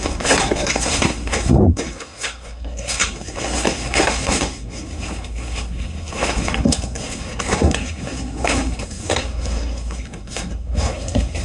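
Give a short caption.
Paper banknotes rustling and flicking as US dollar bills are sorted and counted by hand.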